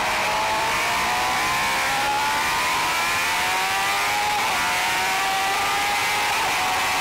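Suzuki sport bike engine pulling hard on a race track, its pitch climbing steadily, with a brief wobble about four and a half seconds in. Heavy wind rush on the bike-mounted camera's microphone runs underneath.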